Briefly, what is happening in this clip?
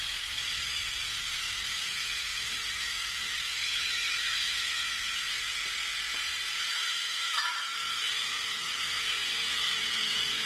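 Handheld air saw cutting through the steel exhaust pipe under a Dodge Charger, running steadily with a high hissing whine, to remove the muffler section.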